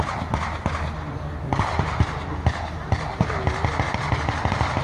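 Footsteps on rough ground, irregular soft knocks and clicks, over a steady outdoor background hiss.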